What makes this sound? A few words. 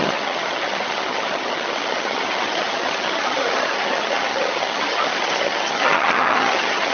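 rain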